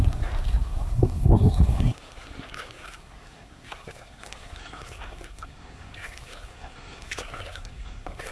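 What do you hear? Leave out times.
Kayak paddling on calm water: the paddle blades dipping and dripping, with small splashes at irregular intervals.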